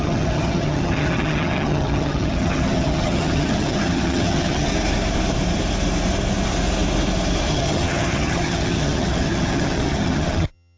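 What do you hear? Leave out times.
Engine of a high-pressure sewer jetter running steadily and driving its pump, just after being started.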